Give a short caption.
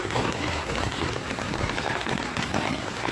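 Steady rain pattering, an even hiss of drops.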